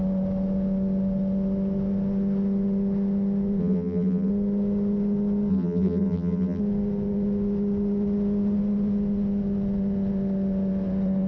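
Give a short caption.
Sport motorcycle engine running at a steady cruising pitch, heard from the rider's seat with wind noise underneath.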